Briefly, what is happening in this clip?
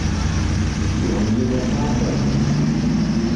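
Case IH Light Super Stock pulling tractor's turbocharged diesel engine under full load as it pulls the sled.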